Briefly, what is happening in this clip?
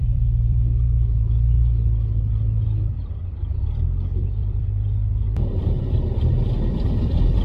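Heavy diesel machinery engines running.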